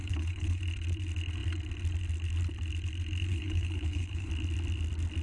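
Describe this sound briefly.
Steady rumble of wind and tyres on gravel as a mountain bike is ridden along a trail, heard through a bike-mounted camera.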